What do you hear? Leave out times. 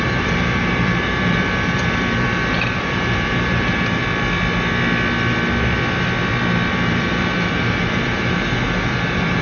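Steady machine hum with several high, held whining tones over a low drone, unchanging throughout.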